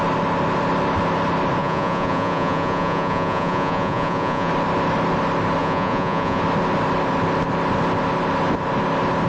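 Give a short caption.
Range Rover Sport's 4.4-litre V8 running at a steady, unchanging speed through a Supersprint aftermarket exhaust, a continuous even drone.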